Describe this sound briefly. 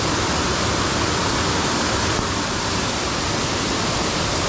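Steady rushing of flowing water, an even hiss that holds the same level throughout.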